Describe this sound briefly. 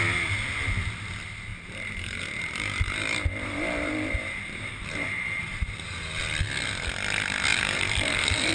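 Dirt bike engine heard up close from on board, revving up and dropping back again and again as it is ridden hard, over a steady rush of wind noise.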